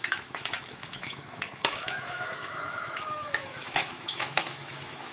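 Thenkuzhal dough being pressed into hot oil in an iron kadai: scattered clicks and clinks of the press and utensils against the pan, over the faint sizzle of frying. A thin squeak runs for about two seconds midway.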